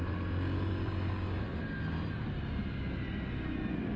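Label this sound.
ATV engine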